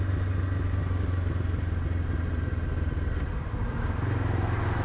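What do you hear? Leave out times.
Honda CBF500's parallel-twin engine running as the motorcycle is ridden along the road, its note shifting in pitch a few times.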